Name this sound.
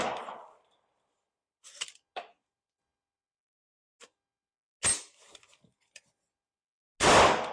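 rifle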